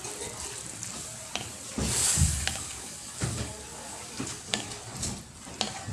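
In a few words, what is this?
frying pan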